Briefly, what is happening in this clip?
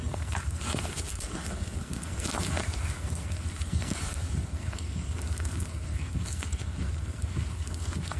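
Komodo dragons feeding on a goat carcass.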